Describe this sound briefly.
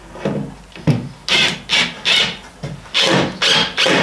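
A cordless drill boring a pocket hole in wood held in a pocket-hole jig.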